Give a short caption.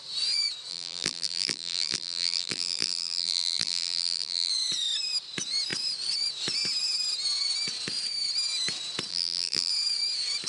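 Piromax PX0216 'Scream' 84-shot 8.5 mm roman candle firing continuously.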